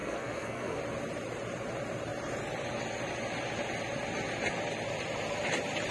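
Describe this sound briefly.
Diesel engines of a John Deere 5045 D tractor and a JCB 3DX backhoe loader running steadily.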